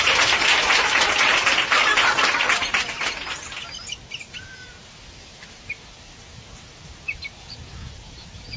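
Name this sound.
bulbul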